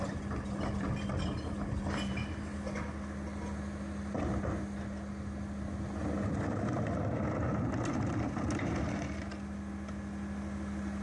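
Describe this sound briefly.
Rear-loading recycling truck (Leach 2R-III body on a Peterbilt) idling with a steady hum.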